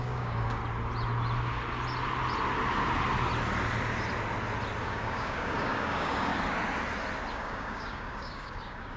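Street traffic: a vehicle's engine rises in pitch as it pulls away at the start, then road noise swells to a peak about three seconds in and slowly fades as it passes.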